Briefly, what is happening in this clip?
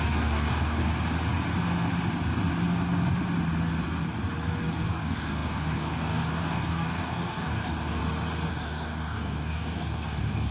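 Kubota M6040SU tractor's four-cylinder diesel engine running under load while its rotavator churns wet mud.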